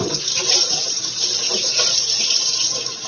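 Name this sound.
water tap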